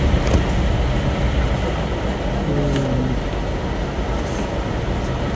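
A vehicle moving slowly along a flooded road, with a steady low rumble of engine and tyres.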